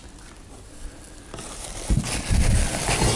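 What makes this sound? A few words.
bubble wrap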